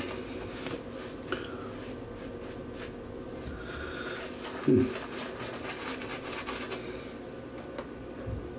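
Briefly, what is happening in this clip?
Shaving brush working soap lather over a scalp: a faint soft rubbing and scratching.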